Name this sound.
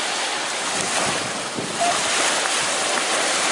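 wind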